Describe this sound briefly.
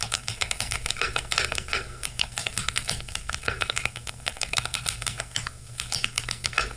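Continuous typing on a Vortex Model M SSK mechanical keyboard with Gateron G Pro 2.0 Brown tactile switches on a brass plate with Poron foam: a dense, irregular run of key clicks and clacks, over a steady low hum.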